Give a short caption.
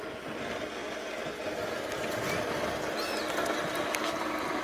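Boat engine idling steadily, growing slightly louder.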